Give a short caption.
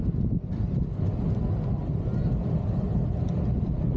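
Wind rumbling on the microphone of a camera moving along a city street, mixed with street traffic noise.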